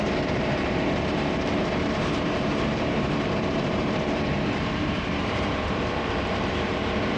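Cabin noise of a Class A motorhome driving at highway speed: steady road and engine noise with a faint hum, easing slightly in level.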